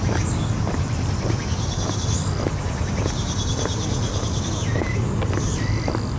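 Insects chirping steadily in the summer grass, over a steady low rumble, with faint footsteps on the paved path about two or three a second.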